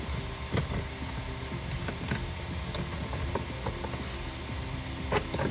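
Plastic centre-console trim being handled and fitted down around the manual shifter: a few light knocks and clicks, the loudest cluster about five seconds in, over a steady low hum.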